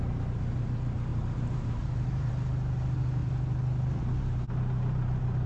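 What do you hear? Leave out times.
A fishing boat's inboard diesel engine running as the boat moves through the harbour.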